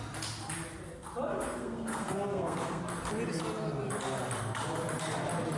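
Table tennis ball clicking off rubber-faced rackets and the table during a serve and rally: a quick run of sharp, light taps. Voices talk over them from about a second in.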